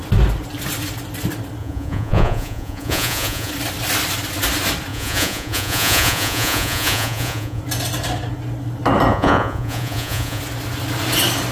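Two sharp knocks about two seconds apart near the start, then a short clatter of clinks a little past halfway, over a low steady hum: dishes, pots and cupboards being handled in a kitchen.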